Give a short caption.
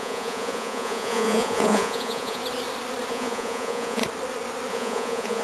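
Steady hum of a mass of honey bees flying around a hive just filled from a package.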